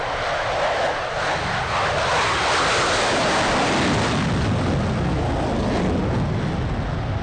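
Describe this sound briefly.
Boeing EA-18G Growler's twin General Electric F414 turbofans, first running steadily with a high whine.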